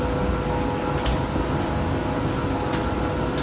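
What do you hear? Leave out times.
Cotton seed oil pressing machinery running steadily, with an even low rumble and a steady mid-pitched hum. A few faint ticks come through now and then.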